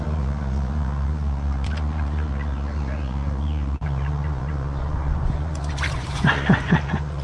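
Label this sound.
outdoor ambience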